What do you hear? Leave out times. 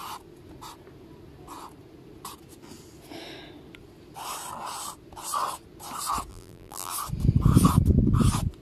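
Felt-tip marker drawing on sketchbook paper.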